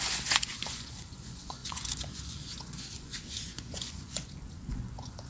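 Leopard tortoise biting and chewing its food: irregular crisp crunches and clicks, several a second, the loudest about half a second in.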